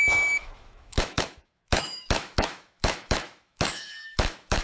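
A shot timer's start beep of about half a second, then about ten shots in quick pairs and strings from a Norinco 320 Uzi-clone carbine. A metallic ring follows some of the shots.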